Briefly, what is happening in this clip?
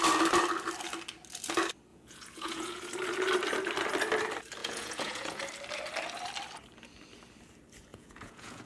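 Water poured from a gallon jug into plastic water bottles in two pours.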